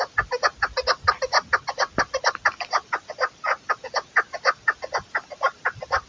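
Chukar partridge calling: a fast, even run of short chuck notes, about six a second, that stops shortly before the end.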